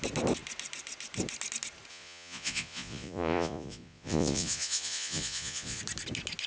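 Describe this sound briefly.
Hand file rasping across a steel hatchet edge in quick repeated strokes, sharpening the bevel.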